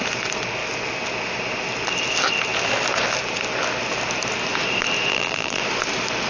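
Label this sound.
cardboard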